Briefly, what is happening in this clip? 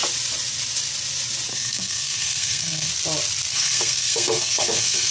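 Rice stir-frying in a wok with a steady sizzle, as a metal ladle scrapes and knocks against the metal pan.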